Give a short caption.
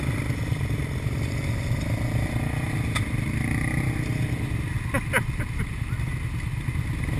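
ATV engines running steadily at low throttle, a continuous low rumble.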